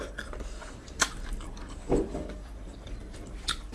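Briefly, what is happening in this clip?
Close-miked chewing of rice and fish curry eaten by hand, with many irregular wet mouth clicks and smacks.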